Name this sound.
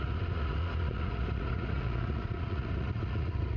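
motorcycle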